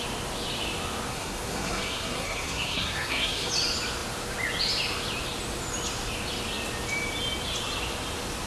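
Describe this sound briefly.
Birds chirping in short, scattered calls over a low, steady background noise with a faint steady hum.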